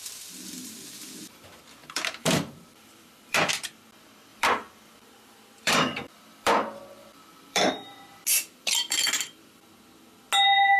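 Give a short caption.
A string of sharp clinks and knocks of dishes and utensils.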